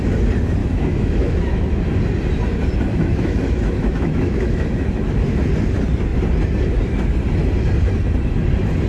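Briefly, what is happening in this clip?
Coal cars of a long freight train rolling past, with steady, loud wheel-on-rail noise and clickety-clack over the rail joints. A faint steady high tone from the wheels runs through it.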